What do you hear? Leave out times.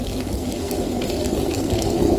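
Steady hiss of heavy rain as a Class 60 diesel freight locomotive approaches and passes.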